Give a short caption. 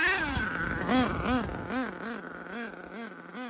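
HPI Savage nitro RC monster truck's small two-stroke glow engine revving up and down over and over as it churns through snow, its high buzzing pitch rising and falling with the throttle and loudest in several bursts.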